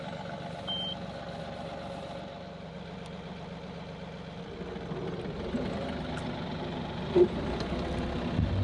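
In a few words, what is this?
tractor engine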